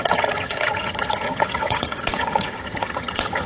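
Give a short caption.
A spoon stirring and clinking against the inside of a metal pot of coffee.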